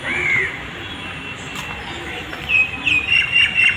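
Birds calling: one arched call just after the start, then a run of short, repeated high calls from about three seconds in.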